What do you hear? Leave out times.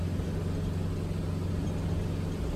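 Fire engine's engine and drivetrain running as it drives along, heard from inside the cab.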